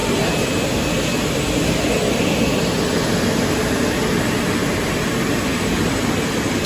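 Plastic vacuum-cleaner hose extrusion line running: a steady, even machinery noise that does not change.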